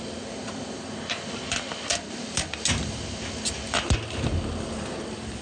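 Handling noise from a phone being moved about: a series of sharp knocks and clicks against the microphone, the loudest about four seconds in, followed by a brief low rubbing rumble.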